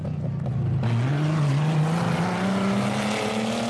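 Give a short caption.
Off-road 4x4 race vehicle's engine revving hard, its pitch climbing and dropping back several times as the driver accelerates and lifts off through the course.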